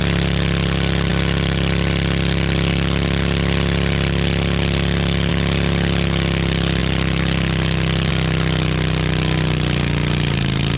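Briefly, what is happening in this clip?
Stock garden tractor engine running hard under load, pulling a weight-transfer sled.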